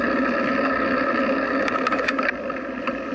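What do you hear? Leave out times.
Steady wind and rolling noise picked up by a camera mounted on a moving bicycle.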